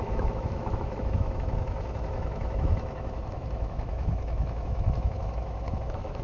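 Martin Balis twin-cylinder model steam engine running steadily on steam at about 20 psi boiler pressure, a continuous fast mechanical beat.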